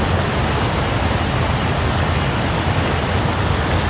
TaoMi River, 桃米里 Taiwan - Weir
In the stream, Weir, Cicadas cry
Zoom H2n MS+XY
Puli Township, 桃米巷71號